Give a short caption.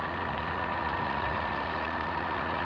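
Fire apparatus engine running steadily.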